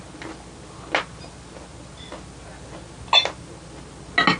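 A person eating: quiet chewing with a few sharp clicks, one about a second in, another past three seconds, and a louder double click near the end.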